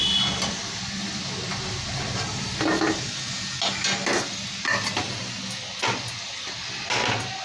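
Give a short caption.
Hot oil sizzling steadily in a steel kadhai as kachoris deep-fry.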